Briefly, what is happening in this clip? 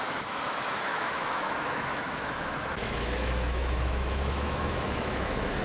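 City street traffic noise.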